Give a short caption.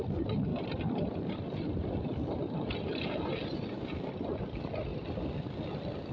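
Small motorcycle being ridden on a gravel road: the engine runs under the noise of tyres and rushing air.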